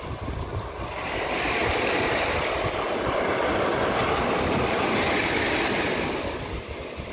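Sea surf washing on the beach, swelling to a peak about four and a half seconds in and then falling back, with wind buffeting the microphone.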